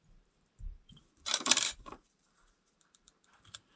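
Small metal fly-tying tools being handled and set down: a soft knock, then a brief metallic clatter about one and a half seconds in, followed by a few faint ticks.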